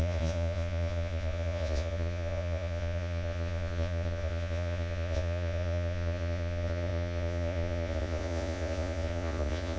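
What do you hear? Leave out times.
Yanmar compact excavator's diesel engine running steadily under load, with scattered clanks and crunches from the working machine.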